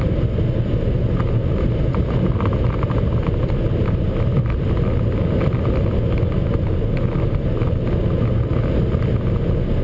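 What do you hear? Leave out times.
Opel Vectra A 1.8i's four-cylinder engine running steadily at high revs, heard inside the cabin together with road and wind noise, as the car holds close to its top speed of about 200 km/h.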